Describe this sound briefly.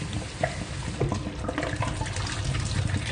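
Tap water running and splashing into a stainless steel sink as a glass bottle is rinsed under it.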